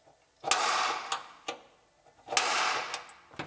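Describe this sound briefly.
Tool working the rusty sheet-metal trunk floor of a stripped car shell during spot-weld removal.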